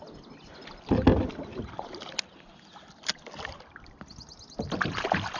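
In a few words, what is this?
fish splashing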